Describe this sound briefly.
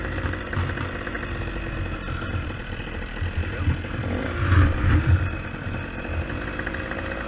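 Two-stroke engine of a supermini dirt bike idling.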